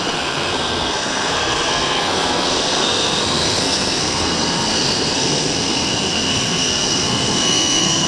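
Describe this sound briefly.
Jet engines of an early Boeing 737 (737-200) on the runway. The noise fades in from silence and grows steadily louder.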